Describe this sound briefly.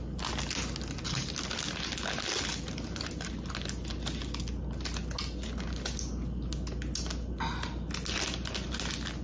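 Paper wrapper of an ice cream sandwich being torn open and crinkled, in two spells of rustling and tearing.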